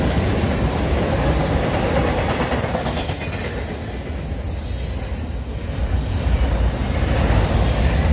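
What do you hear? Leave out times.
Empty double-stack intermodal well cars of a freight train rolling past at close range: a steady rumble of steel wheels on rail, with short high-pitched wheel squeals now and then.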